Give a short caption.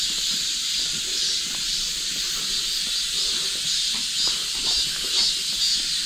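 Steady high-pitched insect chorus in summer forest trees, running without a break.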